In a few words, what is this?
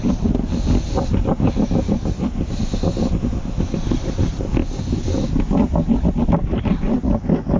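surfboard waxing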